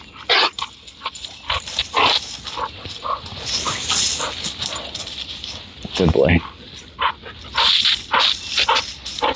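A dog gives short downward-sliding vocal calls, one at the start and one about six and a half seconds in, between bouts of rustling and footsteps in dry leaf litter.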